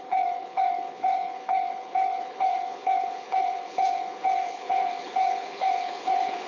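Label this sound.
crossing bell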